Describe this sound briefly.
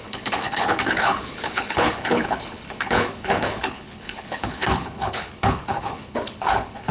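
Irregular clicks, taps and scraping from hands handling a T-Rex 470L model helicopter's frame and tail boom while a wire and the tail drive belt are pulled through the boom.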